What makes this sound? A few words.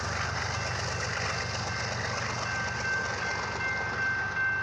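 freight train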